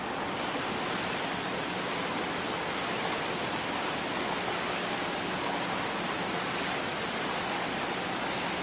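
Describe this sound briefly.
Steady, loud rush of churning water in an indoor dragon boat paddling tank, the water stirred up by a crew paddling hard.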